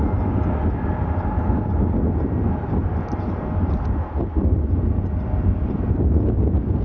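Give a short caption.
Strong wind buffeting the microphone over the engines of a twin-engine jet airliner landing and rolling out on the runway.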